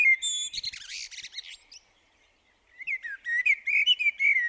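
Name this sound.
bird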